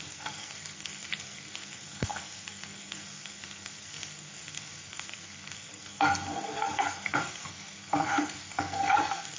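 Chopped garlic and ginger sizzling gently in hot oil in a non-stick kadai, with one sharp knock a little after one and a half seconds in. From about five and a half seconds in, a slotted metal spatula scrapes and stirs through the pan in a run of louder, uneven strokes.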